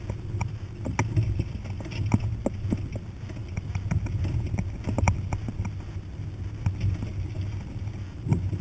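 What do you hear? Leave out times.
Hummer SUV driving slowly over a rough desert dirt trail: a steady low engine drone with scattered knocks and rattles as it bumps over the uneven ground.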